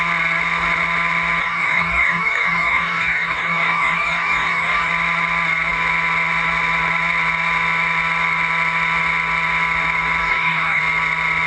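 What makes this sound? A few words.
moped engine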